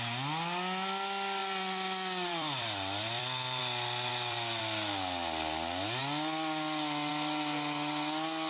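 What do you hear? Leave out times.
Stihl 028 two-stroke chainsaw cutting through a log, its engine pitch dropping again and again under load and climbing back as the chain bites and frees.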